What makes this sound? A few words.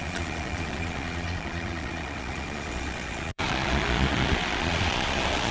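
traffic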